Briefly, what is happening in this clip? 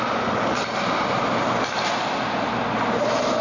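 Ice hockey game on the rink.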